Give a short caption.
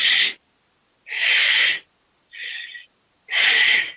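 A man breathing hard from exertion, working a weighted stick.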